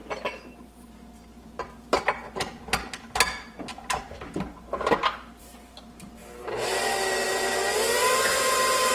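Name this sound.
stand mixer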